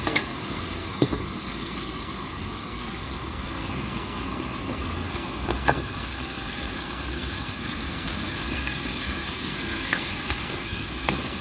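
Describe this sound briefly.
Hot oil sizzling steadily in a wok, with a few sharp metallic clinks of utensils against the pan.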